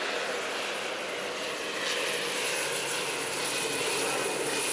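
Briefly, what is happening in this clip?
Basler BT-67, a Douglas DC-3 converted to two Pratt & Whitney PT6A turboprops, passing close on landing: propeller drone with a high turbine whistle.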